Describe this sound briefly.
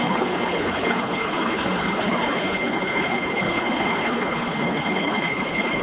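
Metrovagonmash Rusich metro train running through an open-air station: the rumble of wheels on the rails under a steady hum, with the electric traction drive's whine gliding up and down in pitch.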